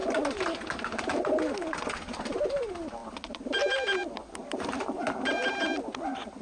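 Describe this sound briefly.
Several hooded fancy pigeons cooing, their low swooping coos following and overlapping one another, with scattered light clicks.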